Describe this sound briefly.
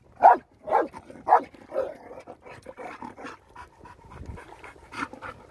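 Dog barking excitedly in repeated bursts of short, sharp barks, with quieter stretches between the bursts.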